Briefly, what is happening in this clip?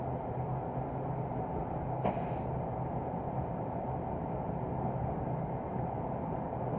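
Steady running rumble inside the cab of a 060-DA (LDE2100) diesel-electric locomotive under way: its Sulzer diesel engine and the wheels on the track.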